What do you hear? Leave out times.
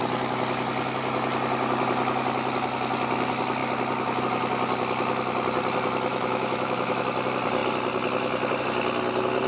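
John Deere 4755's six-cylinder diesel engine running steadily while pulling a five-furrow plough.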